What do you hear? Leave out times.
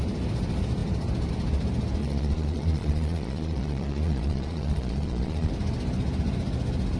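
Car cabin road noise while driving on a snow-covered road: a steady low rumble of tyres and engine.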